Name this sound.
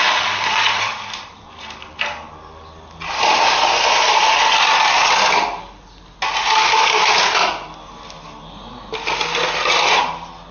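trowel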